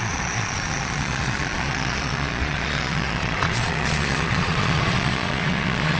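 Road traffic and engine hum heard from inside a car cabin: a steady low drone with an even rush of road noise, swelling a little in the middle.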